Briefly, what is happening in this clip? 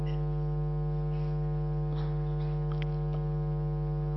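Steady electrical mains hum in the microphone and amplification chain, a constant buzz with many even overtones, joined by a few faint clicks.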